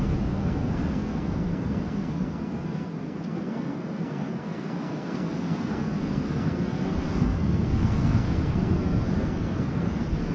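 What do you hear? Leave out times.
Sea surf breaking and washing over a rocky shore in a steady rush.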